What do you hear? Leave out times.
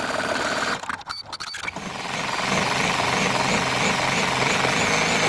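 Computerised embroidery machine stitching out satin stitches, a steady rapid needle chatter.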